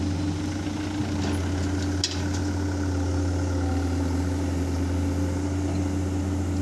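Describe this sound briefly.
A light dump truck's diesel engine runs steadily at a low, even pitch while the bed is raised to tip out its load of earth.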